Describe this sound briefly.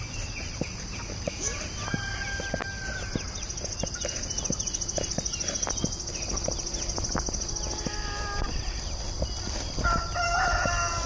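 Chickens clucking near a coop.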